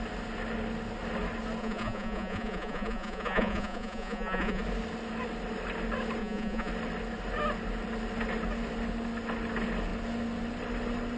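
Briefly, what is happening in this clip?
Motorboat under way: its engine runs with a steady hum while the hull knocks and splashes through the chop at irregular intervals, with wind rumbling on the microphone.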